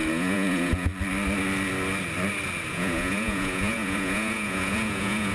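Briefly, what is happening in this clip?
Kawasaki KX250F four-stroke single-cylinder motocross engine revving hard and easing off over and over as the bike is ridden round a dirt track, heard from a helmet-mounted camera.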